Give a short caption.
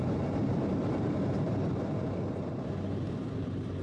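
Steady in-flight cabin noise of an Embraer 190 airliner, heard from inside the cabin: a continuous drone of its turbofan engines and airflow with a low hum.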